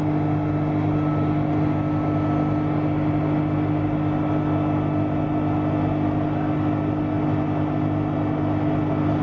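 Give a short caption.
Cabin noise of an Airbus A330-243 in its climb after takeoff: a steady drone from its Rolls-Royce Trent 772B turbofans and the airflow.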